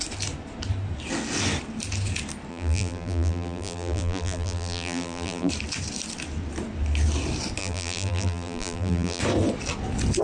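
Masking tape being peeled off the border of an oil painting on board, in a run of crackling, tearing noises and small snaps. A brief louder sound comes near the end.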